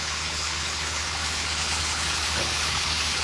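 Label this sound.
background noise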